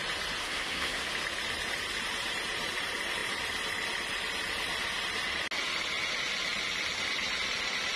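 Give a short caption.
Band sawmill blade cutting lengthwise through a large teak log, running steadily with a constant high whine over the noise of the cut.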